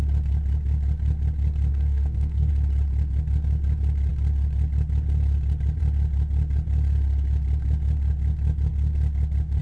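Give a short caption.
Car engine idling through a new aftermarket exhaust, a steady low rumble.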